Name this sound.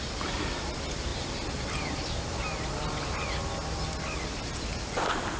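animal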